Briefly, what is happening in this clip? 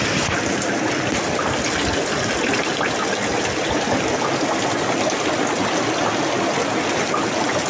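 Rain falling steadily, a faint even hiss with small scattered drips.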